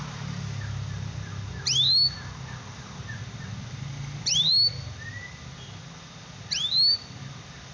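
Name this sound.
canary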